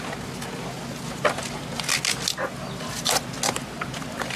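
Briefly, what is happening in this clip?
Rotting palm-trunk fibres cracking and rustling as hands tear them apart: irregular sharp snaps.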